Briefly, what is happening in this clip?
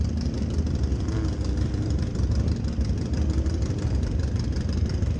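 Motorcycle engines running at low speed in a group ride.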